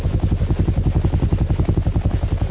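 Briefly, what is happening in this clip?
A voice is cut off abruptly.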